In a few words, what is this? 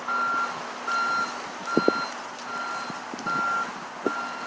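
reversing alarm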